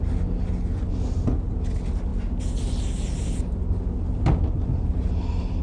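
A steady low hum, with a hiss lasting about a second near the middle and a single sharp knock about four and a half seconds in; the hum drops away suddenly near the end.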